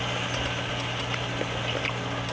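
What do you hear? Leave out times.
Steady low drone of an engine-driven mud pump (máy thổi bùn) running in the background.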